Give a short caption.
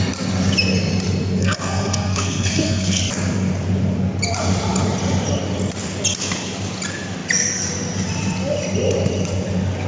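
Badminton rally in a large echoing hall: repeated sharp racket strikes on the shuttlecock and short squeaks of court shoes on the mat, with voices calling and chatting over a steady low hum.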